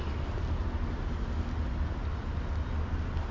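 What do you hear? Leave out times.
Street traffic.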